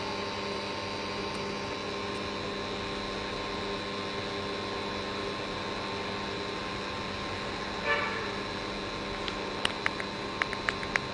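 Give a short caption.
Induction cooker running at 2000 W under a stainless steel pot of water: a steady hum and whine with its cooling fan.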